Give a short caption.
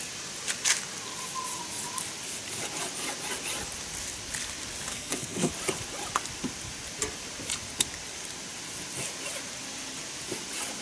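Large butcher knife cutting bear meat on a plastic cutting board: scattered knocks and scrapes of the blade on the board over a steady background hiss.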